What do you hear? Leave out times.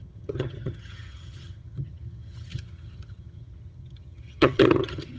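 Paper rustling, sliding and scraping in short spells as a large sheet is folded over an edge and creased flat by hand.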